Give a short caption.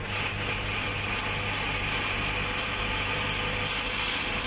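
Early-1950s Hercus metal lathe running, its electric motor turning an aluminium blank while it is cut.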